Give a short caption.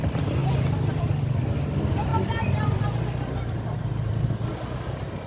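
Motor scooter engine running at low speed just ahead in street traffic.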